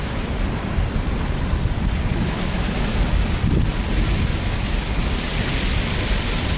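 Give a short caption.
Steady background road-traffic rumble.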